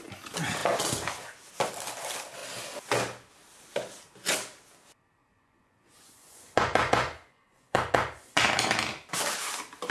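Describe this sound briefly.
Objects being handled at close range: a run of irregular knocks, clicks and rustles.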